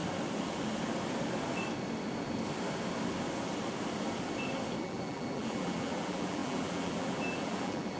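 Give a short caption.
Wide-format roll-to-roll UV inkjet printer running, its printhead carriage shuttling back and forth across the media: a steady mechanical whir and hiss.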